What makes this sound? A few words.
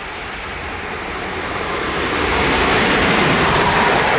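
train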